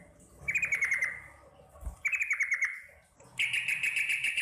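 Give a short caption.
Yellow-vented bulbul (trucukan) calling loudly.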